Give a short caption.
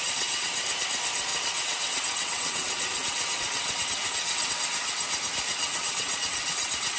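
Homemade band sawmill's blade cutting steadily lengthwise through an old coconut log: an even hiss of the cut with a faint steady whine underneath.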